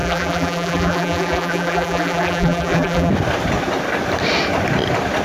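Wire whisk stirring and scraping damp gram-flour mixture in a plastic bowl: a steady scratchy rustle with a few soft knocks against the bowl.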